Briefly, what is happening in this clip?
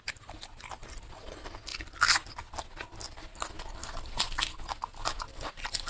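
Close-miked chewing of a mouthful of food: a steady run of wet, crunchy clicks that goes on throughout.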